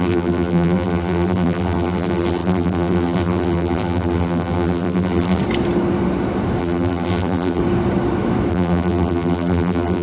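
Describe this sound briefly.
Steady hum of automated car-wash machinery heard from inside a car's cabin, growing slightly louder as the car rolls into the tunnel.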